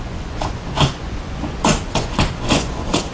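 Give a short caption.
Staples being pried out of a boat seat cushion's base with a hand staple puller.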